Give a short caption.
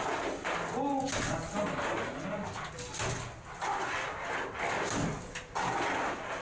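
A steel trowel scooping mortar from a bucket and flicking it onto a lightweight concrete block wall as a thin spatterdash coat.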